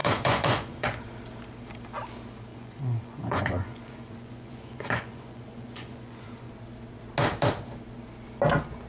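A spatula and a stainless steel mixing bowl clicking and clanking against a metal loaf pan while thick batter is scraped out and spread, as a string of sharp knocks, several in quick succession at the start and a few more near the end.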